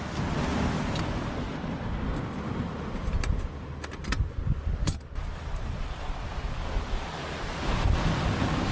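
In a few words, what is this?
waves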